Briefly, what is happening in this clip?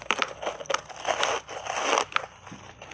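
Close-miked biting and chewing of a frozen buckwheat-coated ice bar.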